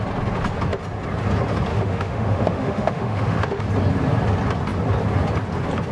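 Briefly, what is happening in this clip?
10¼-inch-gauge miniature steam train running along the track, heard from on board: a steady rumble of wheels on rail with faint clicks.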